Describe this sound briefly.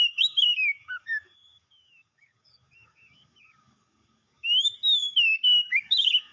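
Oriental magpie-robin singing.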